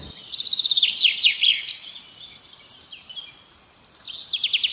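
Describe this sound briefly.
A small songbird singing.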